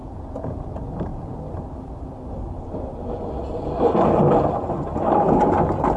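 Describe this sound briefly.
A car cabin heard through a dashcam: steady road and engine rumble on a wet road.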